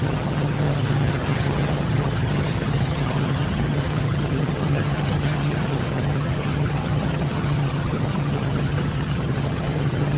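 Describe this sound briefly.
Boeing B-29 Superfortress's four Wright R-3350 eighteen-cylinder radial engines running at taxi power, propellers turning, as the bomber taxis. A steady, deep drone that holds without change in pitch or level.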